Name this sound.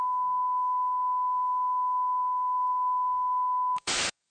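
test tone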